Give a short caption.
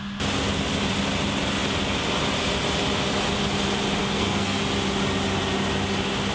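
Claas Lexion 740 combine harvester running under load while harvesting, a steady engine and threshing drone with a strong constant low hum.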